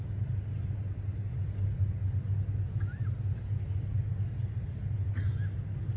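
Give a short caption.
Steady low rumble.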